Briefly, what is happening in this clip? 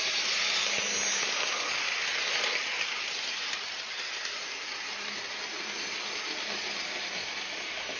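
H0 model train running on floor-laid track, a steady whirring hiss of the motor and wheels on the rails.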